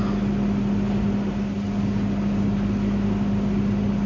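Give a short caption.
A steady mechanical hum, with one strong low tone over a faint even hiss, unchanging throughout.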